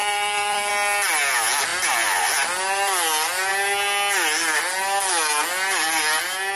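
Dremel rotary tool with a sanding drum whining at a steady pitch. From about a second in, the drum is worked against a dog's toenail to grind it down, and the pitch dips and recovers over and over as it bites into the nail. The sound cuts off just before the end.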